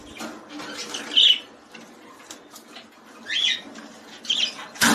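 Aviary birds giving a few short, high chirps, with faint scratchy ticks between them. There is a brief loud knock near the end.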